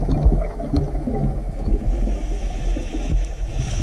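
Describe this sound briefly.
Underwater ambience through a dive camera's housing.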